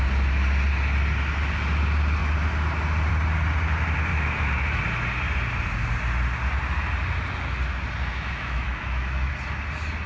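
Distant twin turboprop engines of a Bombardier Dash 8-100 running on the runway: a steady low propeller drone under a broad hiss, slowly easing off.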